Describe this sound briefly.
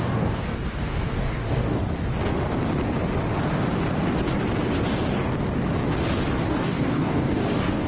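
Wind rushing over the microphone on a moving Suzuki DR650 RSE motorcycle, with its single-cylinder four-stroke engine running steadily at road speed underneath.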